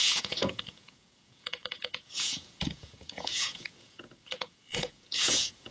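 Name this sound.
computer keyboard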